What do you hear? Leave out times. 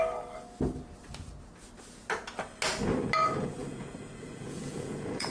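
Kitchen utensils clinking and knocking against a wok as oil is poured from a glass bottle and spread with a wooden spoon.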